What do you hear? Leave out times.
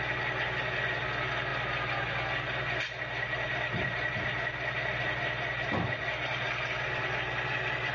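Model diesel locomotive's onboard sound system playing a steady diesel engine rumble.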